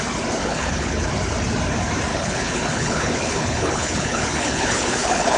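WCAM3 electric locomotive shunting onto a coach for coupling. A steady rushing noise runs throughout, and a short, loud, sharp clank of the coupling comes about a second before the end.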